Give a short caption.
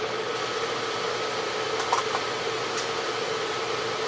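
Steady background hum and hiss with a faint, unchanging tone in it.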